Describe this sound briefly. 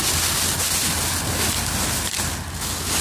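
Footsteps on beach sand and seaweed, with rustling, over a low steady hum.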